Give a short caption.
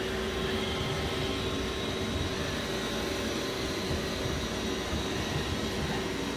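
iRobot Roomba robot vacuum running across a hardwood floor.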